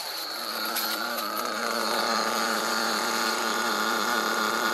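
Alpha Plus nitro RC buggy engine, a small glow-fuel two-stroke, falling in pitch as the throttle closes at the start, then idling steadily. The engine is being run in.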